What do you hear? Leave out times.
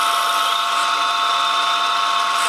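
Metal lathe running steadily with a steady whine, its cutting tool machining the centre hole of a spinning glued bamboo-parquet disc and throwing off shavings.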